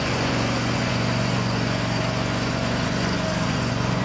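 Toro Titan Max zero-turn mower's engine running steadily as the mower drives forward.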